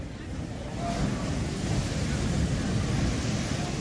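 Sea surf breaking on a rocky shore, a steady wash of noise, with wind buffeting the microphone and adding a low rumble. It grows louder about a second in.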